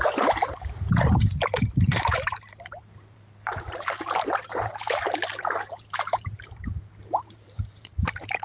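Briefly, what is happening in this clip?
Water splashing and sloshing in irregular surges, with short lulls between them, over a steady low hum.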